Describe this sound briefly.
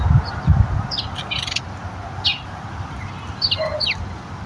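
Small songbirds chirping: short, scattered high chirps and calls throughout.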